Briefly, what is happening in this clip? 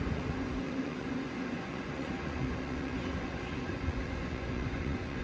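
Taiwan Railway EMU900 electric multiple unit pulling away from the platform.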